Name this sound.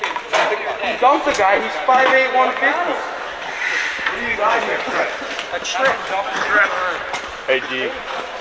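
hockey bench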